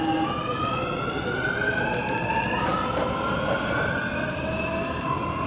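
MTR South Island Line S-Train's traction motors and inverters whining, heard from inside the car: several tones climb steadily in pitch as the train accelerates, drop back about two and a half seconds in and climb again, over a steady rumble of the running train.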